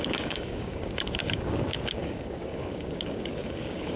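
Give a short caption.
Mountain bike riding down a rough forest trail: a steady rumble of tyres and wind, broken by irregular clusters of sharp clicks and rattles as the bike clatters over bumps and rocks.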